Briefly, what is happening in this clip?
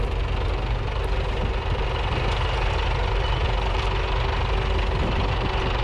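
1938 Fordson Model N tractor's 4.4-litre four-cylinder side-valve engine running steadily under load as it pulls a two-furrow trailed plough through the soil.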